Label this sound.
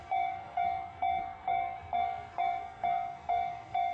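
crossing bell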